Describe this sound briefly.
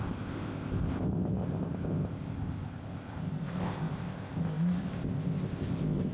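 Car moving slowly, heard from inside: a steady low rumble of engine and tyres.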